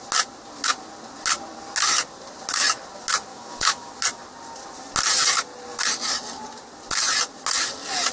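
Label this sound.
magnetic balls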